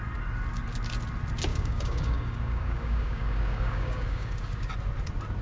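A small terrier moving about on concrete, with a few sharp clicks, over a steady low rumble.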